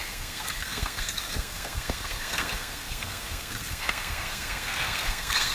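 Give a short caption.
Wind and sea water around a small outrigger boat at sea: a steady rushing noise with a low rumble, and a few faint clicks.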